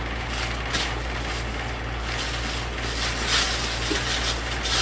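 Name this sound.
plastic wrapping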